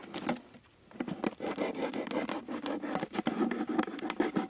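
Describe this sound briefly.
Thin plastic bottle crinkling and crackling as a curved knife blade cuts and scrapes through it.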